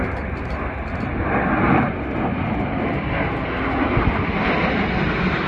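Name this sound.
jet aircraft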